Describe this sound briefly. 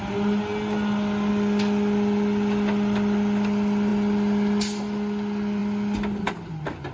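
Heil 5000 rear-loader garbage truck's engine idling.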